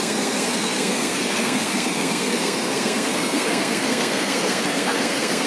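A waterfall in heavy flood, muddy water pouring over rock ledges: a steady, loud rush of falling water.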